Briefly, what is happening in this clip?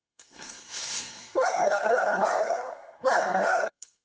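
Small dog barking at a remote-control toy car.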